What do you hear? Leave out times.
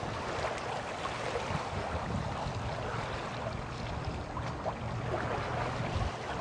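Water rushing and splashing along the hull of a 1978 Pearson 23 sailboat moving under sail, a steady wash with small crackles, and some wind rumbling on the microphone.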